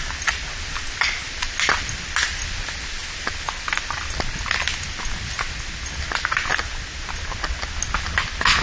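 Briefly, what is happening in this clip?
Horses walking on a woodland dirt trail, their hoofbeats coming as irregular clicks and clip-clops.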